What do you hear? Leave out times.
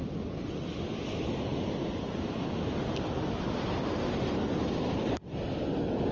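Ocean surf breaking and washing up a sandy beach, a steady rushing that swells and eases with the waves.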